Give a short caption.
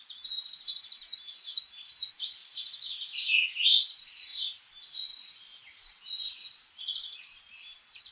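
Songbirds chirping and singing: a near-continuous run of short, high-pitched calls and trills, several often overlapping, with only brief pauses.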